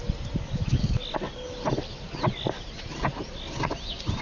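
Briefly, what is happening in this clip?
Knife cutting peeled potatoes on a wooden cutting board.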